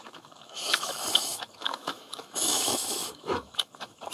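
Ramen noodles slurped from a bowl: two long hissing slurps, about half a second in and again around two and a half seconds in, with chewing and small clicks between them.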